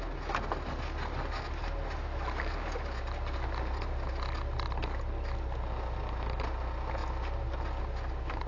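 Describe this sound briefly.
UAZ 4x4 engine running steadily at low speed while the vehicle pushes through overgrown forest track.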